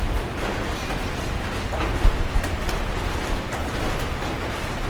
Beitou - rainy day
rainy day, Zoom H6 MS +Rode NT4, Binaural recordings
Taipei City, Taiwan, 6 March, 16:22